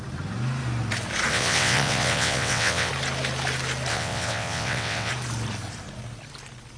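Car engine revving hard while a wheel spins in loose dirt, spraying soil: the car is stuck. The engine rises about half a second in, holds steady with the spraying hiss, then drops back near the end.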